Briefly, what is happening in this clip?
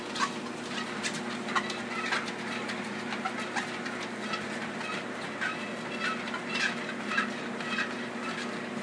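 Treadmill motor and belt running with a steady hum, overlaid by irregular clicks and short squeaks from a dog's paws and claws on the moving belt.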